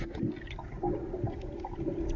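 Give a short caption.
Underwater noise picked up by a submerged camera as a diver swims: muffled churning water and bubbles from fin kicks, with scattered clicks and knocks against the camera housing.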